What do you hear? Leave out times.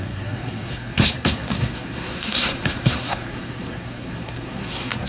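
Scattered short rustles and clicks as a crumbling snack cake and its plastic wrapper are handled.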